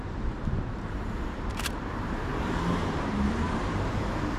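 City street traffic, with a vehicle passing about midway. A single sharp camera shutter click sounds a little under two seconds in.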